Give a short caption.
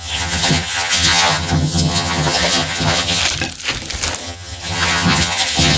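Foam-bead slime (floam) being squeezed and kneaded by hand: dense, irregular crackling and popping of the foam beads, with louder bursts at each squeeze.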